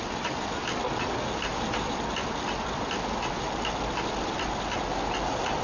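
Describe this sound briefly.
Restored fusee clock movement running, its escapement ticking steadily as the pendulum swings.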